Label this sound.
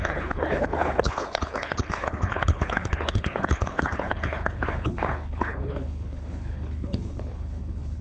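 applause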